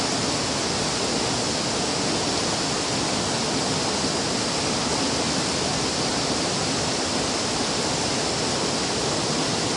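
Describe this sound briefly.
Steady, unbroken rushing noise with no other sounds standing out of it.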